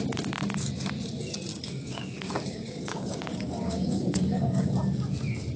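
Several rabbits nibbling and tearing at fresh spinach leaves: a quick run of small crisp clicks in the first second, then scattered single clicks of biting and leaf tearing.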